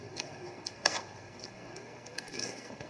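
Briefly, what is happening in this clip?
Eating rice and dried fish by hand from a plate.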